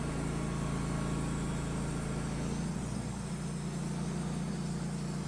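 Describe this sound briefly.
Wood-Mizer LT15 GO portable band sawmill running steadily, its gas engine driving the band blade through a pine cant.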